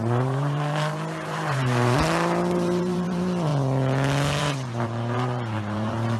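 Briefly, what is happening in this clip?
Pickup truck doing a burnout: the engine is held at high revs, its pitch dipping sharply and recovering several times, over the hiss and squeal of spinning tyres.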